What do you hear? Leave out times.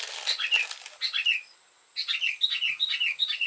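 A small songbird chirping: runs of quick, high, short chirps, each falling in pitch.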